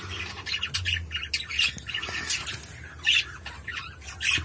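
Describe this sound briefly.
Cockatiels giving short, harsh squawks and chirps at irregular intervals, some of them loud.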